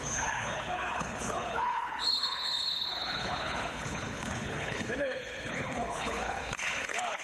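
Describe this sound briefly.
Basketball dribbled and bouncing on a hardwood gym court amid the chatter of players and spectators in a large hall.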